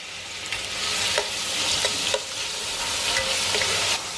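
Cubes of pork belly sizzling in hot grapeseed oil in a stainless steel pan, stirred with a slotted spatula that clicks sharply against the pan a few times.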